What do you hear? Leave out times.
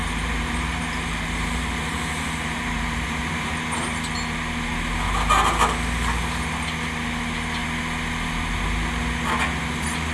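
Heavy diesel engines of a Hyundai wheel loader and crawler excavator running under load, a steady low drone. A few short knocks come through.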